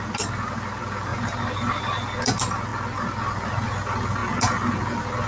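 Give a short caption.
Computer mouse clicking now and then: about a dozen short, sharp clicks at irregular spacing, a couple of them quick doubles, over a faint steady hum.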